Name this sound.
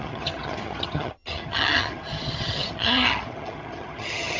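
breathing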